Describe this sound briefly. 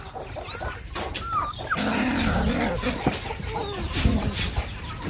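A litter of puppies whimpering: short squeaky whines that rise and fall.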